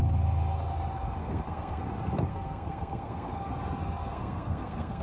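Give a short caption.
A fishing boat's rope line hauler hauling in a shrimp-trap line.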